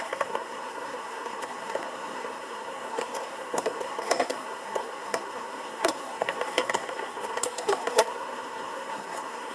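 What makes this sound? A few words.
screwdriver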